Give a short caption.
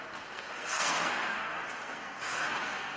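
Hockey skate blades carving and scraping across rink ice, in repeated surges of scraping.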